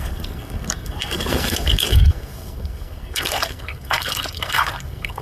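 Shallow seawater splashing and trickling in a few short bursts as a fish is let go by hand among rocks. A low rumble underneath stops about halfway through.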